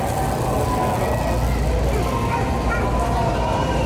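Shopping cart and manual wheelchair wheels rolling over a concrete store floor, a steady low rumble, under faint voices of other shoppers.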